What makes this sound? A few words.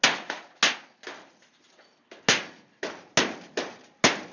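sheet metal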